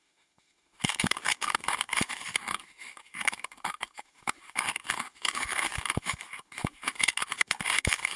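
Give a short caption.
Scraping, rubbing and knocking of a dog-mounted GoPro Hero2 in its waterproof housing as the dog moves over sand and along the creek.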